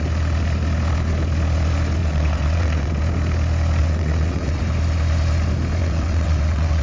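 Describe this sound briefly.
Cessna 172 Skyhawk II's four-cylinder Lycoming engine and propeller idling steadily, heard close by, with a strong low hum that stays even throughout.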